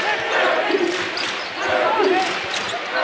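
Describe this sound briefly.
A basketball being dribbled on a hardwood court, with sneakers squeaking in short chirps and the arena crowd murmuring in the background.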